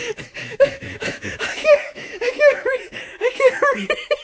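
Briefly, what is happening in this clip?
A man laughing hard.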